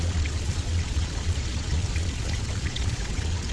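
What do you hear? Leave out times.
River water flowing and rippling past rocks: a steady rush with a low rumble underneath and a few faint scattered ticks.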